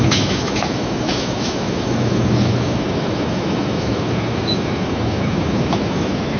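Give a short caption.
Steady, high-pitched chorus of insects.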